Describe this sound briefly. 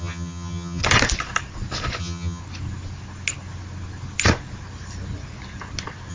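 Kitten scrambling and pawing at the wall of a plastic pet carrier: scattered knocks and short scratchy rustles.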